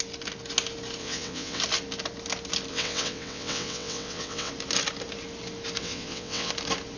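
Plastic zip-lock bag crinkling as it is handled and pressed shut by hand, with a tissue-paper packet inside: irregular crackles and rustles that stop about six and a half seconds in.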